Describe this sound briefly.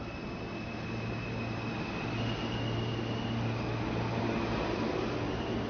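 New York City Subway R160B train running along the platform, a steady rumble of wheels on rail with its electric traction motors whining higher in pitch as it gathers speed.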